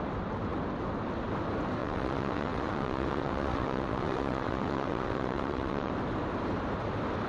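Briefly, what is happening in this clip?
Steady rumble of a car driving slowly, heard from a dashcam inside it: engine and tyre noise.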